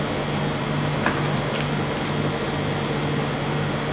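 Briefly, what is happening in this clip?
Clear plastic film crinkling and a cardboard candy-cane box being opened by hand, with scattered sharp crackles.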